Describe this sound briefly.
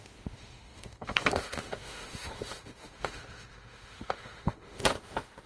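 Plastic protective cover sheet of a diamond-painting canvas crinkling and rustling as it is folded back and pressed flat by hand, with irregular sharp crackles.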